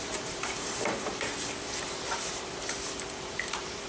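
Scattered faint, irregular clicks and taps of pens and clipboards being handled while answers are written, over a steady low room hum.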